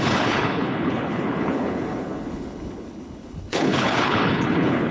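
Semi-automatic Ohio Ordnance BAR M1918A3 rifle in .30-06 firing from its bipod: one shot at the start, closing a quick string, and a single shot near the end. Each is followed by a long echo that dies away over a few seconds.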